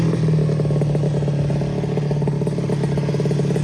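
Drag-racing motorcycle engine idling with a rapid, uneven pulse. Its pitch dips slightly in the first half-second as the bike rolls to a stop, then holds steady.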